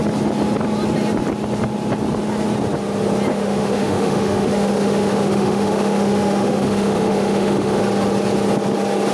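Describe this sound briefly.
Yamaha outboard motor running steadily at speed, pushing a small boat, over the rush of wake spray and wind.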